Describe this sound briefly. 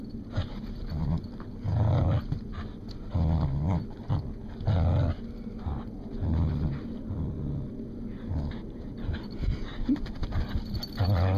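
A dog growling in play while tugging on a rope toy.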